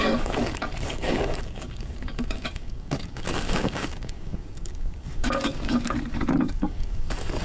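Metal tongs raking through embers and setting hot wood coals onto a cast iron Dutch oven lid: irregular crunching and scraping, with light clinks of metal on metal and coals knocking against the iron.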